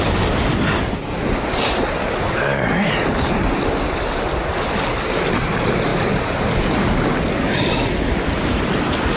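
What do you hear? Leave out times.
Water rushing steadily over a concrete spillway, with wind rumbling on the microphone.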